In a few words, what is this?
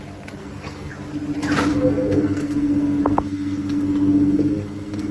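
engine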